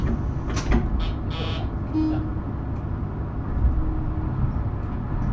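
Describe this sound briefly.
Diesel railcar stopping at a small station with its engine humming low.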